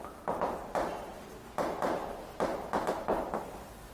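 Chalk tapping and scratching on a chalkboard while a word is written: an uneven run of about a dozen sharp taps.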